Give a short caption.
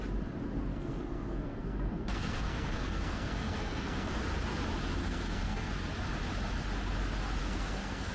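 Steady city street traffic noise with a low rumble.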